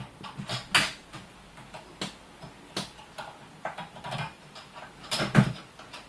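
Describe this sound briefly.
Irregular clicks, taps and knocks as a kitten bats at and scrambles around a plastic cat toy with a wire wand on a hard tabletop. The taps come in scattered clusters, with a handful of louder knocks.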